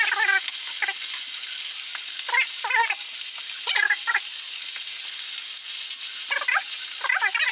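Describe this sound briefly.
Pork ribs frying in hot vegetable oil in a ceramic-coated frying pan: a steady high sizzle with frequent short, squeaky crackles and chirps as the fat spits and the ribs are turned with a wooden spatula.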